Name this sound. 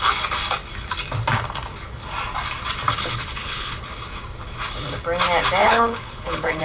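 paper rubbing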